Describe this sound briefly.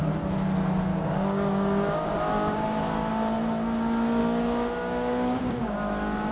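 Onboard sound of a VW Lupo race car's engine under hard acceleration. The note climbs through the gears, breaking off at three quick upshifts.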